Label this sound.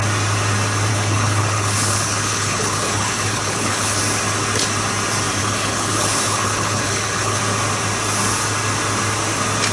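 hum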